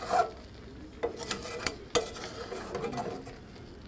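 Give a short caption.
Metal spatula scraping and knocking against a steel kadai as thick jujube pickle is stirred to mix in the ground spices. Irregular sharp clicks and scrapes.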